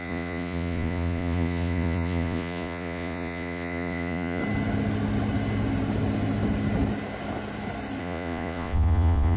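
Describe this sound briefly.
Diesel engines of a combine and a tractor running steadily during soybean unloading, a deep even hum.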